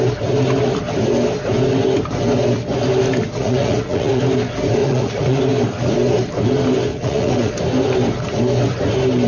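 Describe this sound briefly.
Electrolux LQ11 Turbo Flex top-load washing machine agitating a load of bedding and towels in water.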